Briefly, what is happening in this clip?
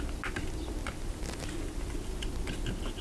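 Small plastic clicks and taps as thin plasticard strips are worked into the body clips of a model locomotive to release its chassis.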